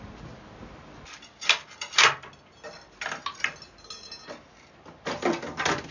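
A hand tool scraping in short, harsh strokes, several in all, the loudest about two seconds in and again near the end.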